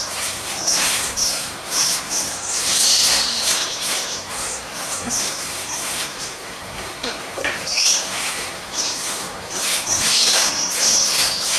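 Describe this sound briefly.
A paintbrush swishing and scratching across plywood as a thinned base coat of oil paint is brushed on, in short repeated strokes. Birds chirp on and off in the background.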